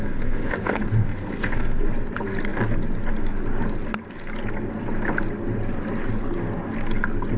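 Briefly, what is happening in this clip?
Paddle strokes of a Nelo Vanquish 3 sprint racing kayak, the blade catching and splashing on alternate sides in a steady, regular rhythm, with water washing against the boat. Heard from a camera fixed on the kayak's stern.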